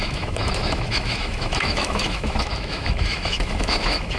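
Mountain bike riding down a dirt trail: wind rushing over the camera microphone and tyres rolling, with the bike rattling and two sharp clacks, one about two seconds in and one near the end.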